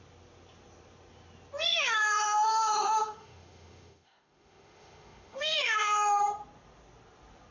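African grey parrot imitating a cat's meow: two long, wavering meows, the first about two seconds in and lasting about a second and a half, the second shorter, a couple of seconds later.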